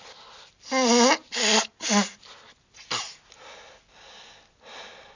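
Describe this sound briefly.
A man building up to a sneeze: three loud, strained, pitched 'ah' sounds in quick succession.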